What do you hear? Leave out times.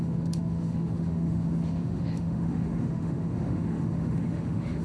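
Inside the cabin of an Airbus A330-200 during takeoff: its GE CF6-80E1 turbofan engines run at takeoff power through liftoff and the initial climb, a steady loud rush of engine and air noise over a constant low hum.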